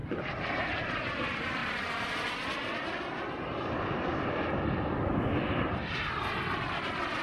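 Turbine-powered RC jet, a CARF Models Mephisto, flying fast passes: a loud rushing jet sound that sweeps down and back up twice as the model goes by.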